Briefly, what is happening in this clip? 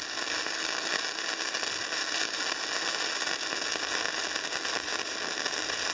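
Gasless MIG welding arc burning self-shielded flux-cored wire: a steady, dense crackle and hiss that runs on without a break.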